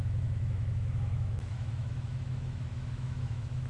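Car engine idling through a large aftermarket exhaust: a steady, low rumble with no revving.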